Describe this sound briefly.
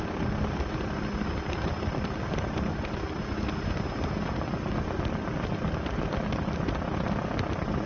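Helicopter in flight.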